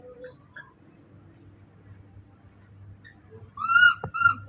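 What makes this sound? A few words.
monkey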